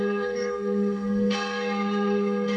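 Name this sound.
church bell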